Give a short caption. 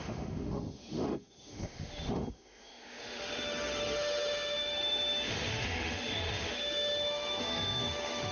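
Corded electric leaf blower running with a steady high motor whine over the rush of air.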